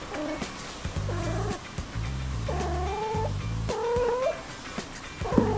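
Female calico cat in heat yowling: a series of drawn-out, wavering calls, the longest near the middle, the call of a cat in heat.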